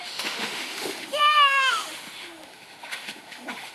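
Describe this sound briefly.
Children splashing water in a pool.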